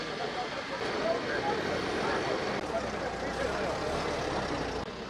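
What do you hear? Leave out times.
Road traffic: vehicle engines running.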